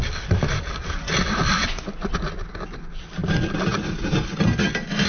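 Irregular scraping and knocking from metal flue and cooker parts being handled and fitted on a Rayburn cooker.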